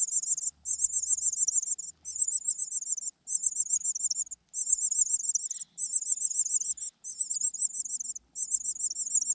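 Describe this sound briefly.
Cuckoo chick begging for food.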